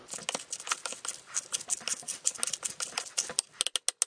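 Metal potato masher working sweet potato mash in a stainless steel saucepan: irregular clicks and scrapes of metal on metal, several a second, with a quick run of clicks near the end.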